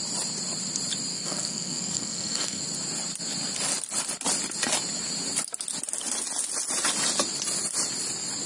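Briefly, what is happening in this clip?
Crickets chirring in a steady chorus, a continuous high-pitched drone at two pitches.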